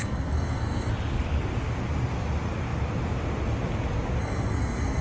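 Wind buffeting the microphone: a steady low rumble, with one brief sharp tick about a quarter second in.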